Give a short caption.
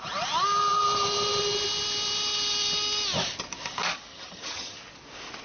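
The small motor of an ES121 electric screwdriver spins a fine drill bit held in a pin chuck, drilling into a circuit board.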